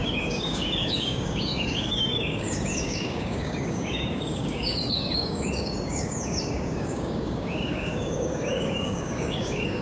Recorded during the flypath closure week due to the ash cloud
Recorder: Edirol R4 Pro
Microphones: Oktava MK-012 in Bluround® setup
Greater London, UK